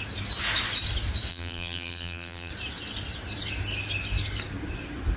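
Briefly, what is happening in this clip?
Several small songbirds singing together, with quick high chirping phrases overlapping and short rapid trills repeating now and then.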